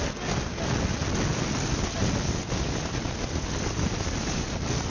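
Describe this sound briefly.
Steady rush of wind buffeting the microphone held out of a moving passenger train, over the train's running rumble on the track. The noise stays loud and even throughout, with no clear rhythm of wheel beats.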